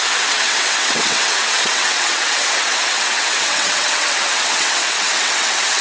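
Steady, even rushing hiss of outdoor ambience, unchanging throughout, with no distinct events.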